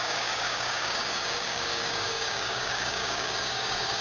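Rotorazer Saw Platinum compact circular saw running steadily as it cuts through a wooden board.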